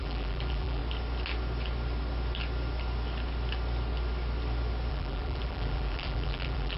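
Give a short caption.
Skunk eating dry cat food from a bowl: irregular crisp crunches and clicks as it chews the kibble, over a steady low hum.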